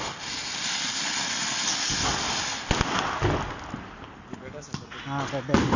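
A ground firework fountain spraying sparks with a loud, steady hiss for about three seconds. A single sharp crack follows, then a few smaller pops as the hiss dies away.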